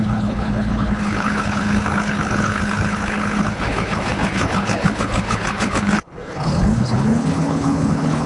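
JCB backhoe loader's diesel engine running as it works its arm. A high whine rides over the engine for a few seconds, then comes a pulsing beat. Past halfway the sound cuts off abruptly, and an engine then revs up in pitch and holds steady.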